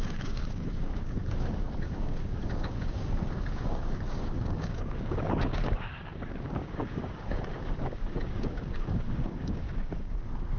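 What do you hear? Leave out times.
Wind buffeting the microphone of a mountain biker on the move: a loud, steady rush of air heaviest in the bass.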